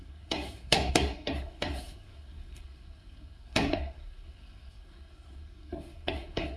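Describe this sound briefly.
A chalk stick writing on a chalkboard.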